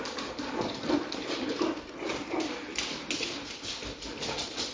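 A dog's claws clicking irregularly on a hard floor as it moves about, quietly.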